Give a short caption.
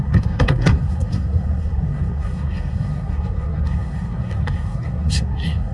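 A car's steady low hum of engine and tyre noise, heard from inside the cabin while driving.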